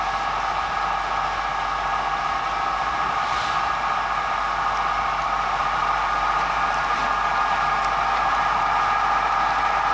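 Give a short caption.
Bachmann Class 158 model DMU's DCC sound decoder playing the diesel engine sound through its small speaker.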